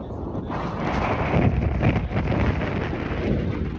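Strong hurricane wind gusting across the phone's microphone: a loud rushing buffet that rises sharply about a second in and eases near the end.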